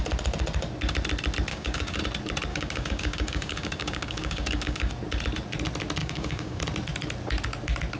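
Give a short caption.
Redragon Rudra mechanical keyboard with clicky Kailh Box White switches, tape-modded, foam-dampened and with lubed stabilizers, typed on fast and steadily. Each keystroke gives a crisp click.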